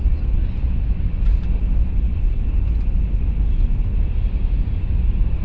Taiwan High Speed Rail, from Taichung Station To Chiayi, Binaural recordings, Zoom H4n+ Soundman OKM II